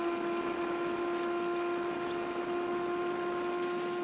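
Small Massey Ferguson tractor driving along a paved road at a steady speed, its engine and drivetrain running with a steady whine held at one pitch.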